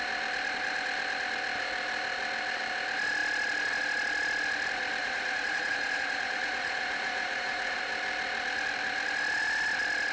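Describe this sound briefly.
RC model boat's motor running steadily, heard close up from on board: a loud, continuous whine whose pitch and loudness waver slightly with the throttle.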